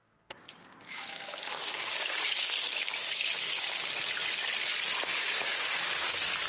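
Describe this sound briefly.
Whole tullibee deep-frying in a wok of hot oil.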